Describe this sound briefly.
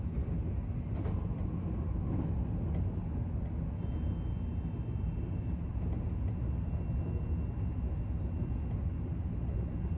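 JR Kyushu 813 series electric train running at speed.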